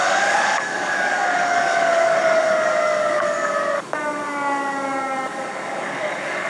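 Fire truck siren wailing: its pitch rises briefly, then slowly falls. The sound is broken by a few abrupt cuts, and after the last one a new falling wail begins.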